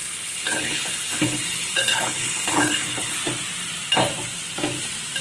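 Metal spatula stirring part-boiled chicken pieces through gongura in a metal pot over a steady sizzle, with a scraping stroke about every two thirds of a second; the sharpest stroke comes about four seconds in.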